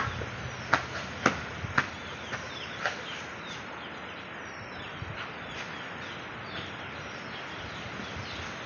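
Outdoor ambience with small birds chirping now and then in short falling notes, and five sharp clicks within the first three seconds.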